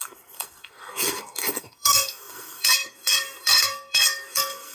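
Metal spoon clinking against a ceramic soup bowl: a few faint clicks and softer scraping first, then about six sharp, ringing clinks in quick succession through the second half.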